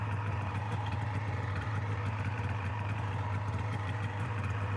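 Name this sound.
snowmobile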